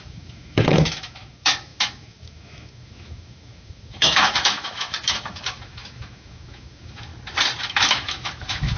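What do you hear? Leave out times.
Small clicks from wire strippers and the rustle and scrape of electrical wires being handled over a sheet-metal light fixture.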